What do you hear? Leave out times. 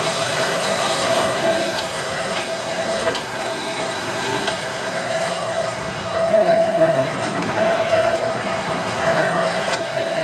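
Ford F-550 bucket truck running at raised RPM with its PTO-driven hydraulic system under load, giving a steady whine, as the Versalift outriggers are lowered with the hand levers.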